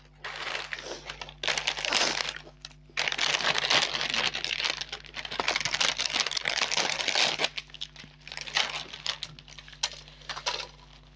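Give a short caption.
Plastic snack packet crinkling loudly in long stretches as it is handled and the crisp fried snacks are poured out onto a plate.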